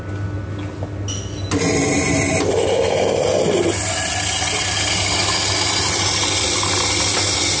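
Fully automatic coffee machine dispensing into a paper cup. A low hum gives way, about one and a half seconds in, to the louder run of the machine, rougher for a second or so, then settling into a steady hissing, liquid-filling sound.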